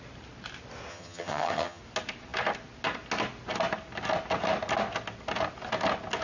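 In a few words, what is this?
screwdriver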